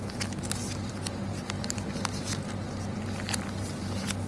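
Small plastic zip bags of pills handled and shuffled by hand: scattered light clicks and crinkles of the plastic, over a faint steady low hum.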